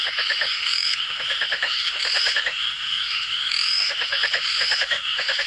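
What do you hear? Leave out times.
A chorus of animal calls: rapid trains of clicks overlaid with short rising chirps that recur several times.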